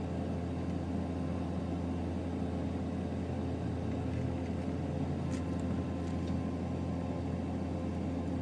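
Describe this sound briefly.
A steady low hum with a constant hiss, like a fan or appliance running, unchanging throughout, with a few faint ticks.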